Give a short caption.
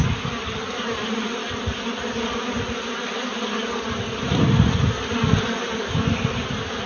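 Honeybees buzzing steadily at a hive entrance, foragers returning loaded with pollen as the spring pollen flow starts.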